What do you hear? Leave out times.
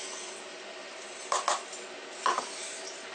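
A plastic bowl knocked against the rim of a metal mixing bowl to shake out flour.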